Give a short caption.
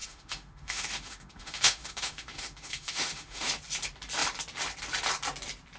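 Wrapper of a hockey card pack crinkling and tearing open in gloved hands.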